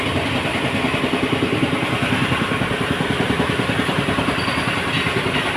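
A small engine idling steadily nearby, with a fast, even low chugging.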